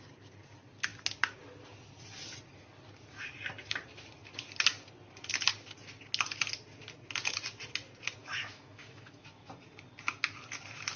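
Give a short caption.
Paper cupcake liner crinkling and rustling in irregular short bursts as fingers peel it away from a chocolate tart's biscuit crust.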